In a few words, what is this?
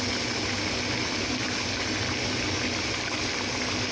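simmering food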